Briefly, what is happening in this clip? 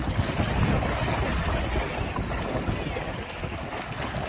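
Wind gusting over the microphone, a rough fluttering rumble, with choppy waves splashing against shoreline rocks.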